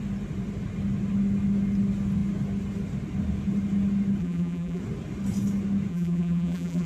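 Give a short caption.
Cabin noise of a moving KA Kutojaya Utara economy-class passenger train.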